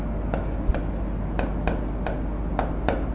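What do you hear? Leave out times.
A stylus tapping and scratching on an interactive board's screen as a person writes a word.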